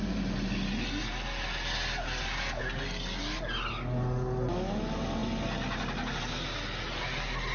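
Drag-racing car engines running hard, their pitch climbing and then dropping several times as they rev and change gear, over a constant loud rushing noise.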